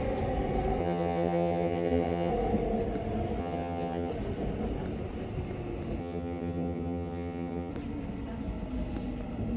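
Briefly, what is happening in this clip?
Sinbundang Line subway train running, its traction motor whine falling steadily in pitch as the train slows, with rumble fading, as it brakes to stop at a station.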